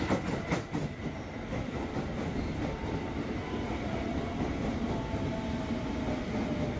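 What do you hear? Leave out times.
JR 205-series electric commuter train running into the platform and braking to a stop.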